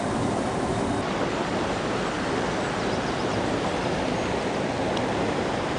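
Mountain stream rushing over rocks in small cascades: a steady rush of water.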